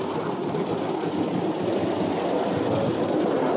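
Live-steam model steam railcar running on a garden railway track: a steady mechanical running noise with steam hiss.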